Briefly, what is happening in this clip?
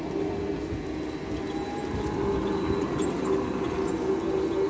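Motor of a child's ride-on go-kart running steadily as it circles the track, its pitch gliding up and down and growing louder as the kart comes nearer.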